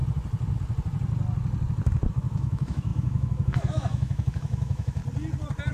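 Motorcycle engine idling with a steady, rapid low putter, plus a couple of sharp clicks a little over one and a half seconds in.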